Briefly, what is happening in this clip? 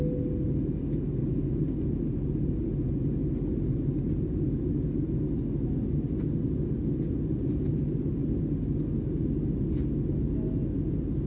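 Steady low drone of a jet airliner in flight, heard from inside the passenger cabin: engine and airflow noise.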